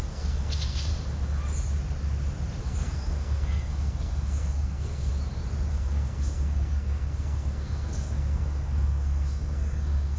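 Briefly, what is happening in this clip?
Outdoor ambience dominated by a steady low rumble, with small birds chirping faintly and intermittently.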